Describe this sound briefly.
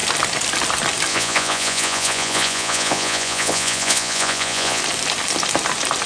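Batter-coated chicken pieces deep-frying in hot oil.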